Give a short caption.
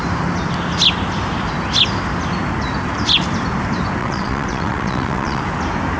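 House sparrows chirping: about ten short, sharp chirps at irregular intervals.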